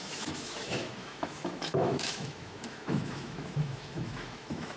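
Graphite pencil scratching on drawing paper as a portrait is shaded and then signed, with a single sharp tap about two seconds in.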